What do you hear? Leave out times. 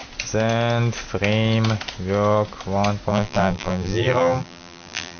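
Typing on a computer keyboard, a run of keystroke clicks as a command is entered in a terminal. A man's voice sounds several times over the typing without clear words.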